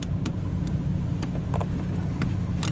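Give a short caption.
Scattered light metallic clicks and ticks from the Securemme K5 dimple lock cylinder and its key being handled and turned while working at the rear retaining clip, over a faint steady hum.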